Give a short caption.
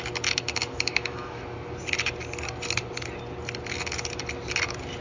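Scissors snipping and working through a paper cup: irregular runs of crisp clicks and crackles, along with the handling of the cup.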